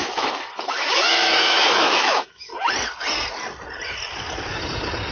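Kyosho Scorpion B-XXL RC buggy's brushless motor whining under throttle, its pitch rising about a second in and cutting off sharply around two and a half seconds, followed by a couple of shorter, quieter throttle blips.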